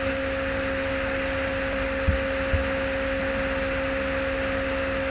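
Steady electrical hum and hiss from the recording setup, with two constant tones, one low and one higher. Two low thumps come about two and two and a half seconds in, and the sound cuts off abruptly to silence near the end.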